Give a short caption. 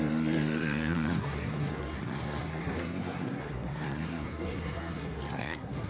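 Race quad (ATV) engines on a motocross track, revving up and falling off again and again as riders accelerate, shift and slow for the obstacles.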